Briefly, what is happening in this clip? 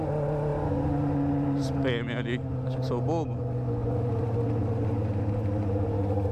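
Honda CB 600F Hornet's inline-four engine through a three-inch straight pipe with no muffler, heard from the rider's seat.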